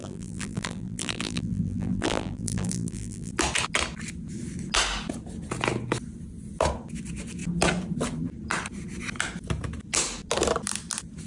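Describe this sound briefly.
Close-up handling of a padded makeup case and its contents.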